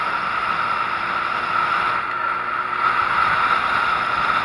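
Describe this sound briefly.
Street motorcycle riding along, heard as a steady rush of wind noise on the camera with the engine faint underneath.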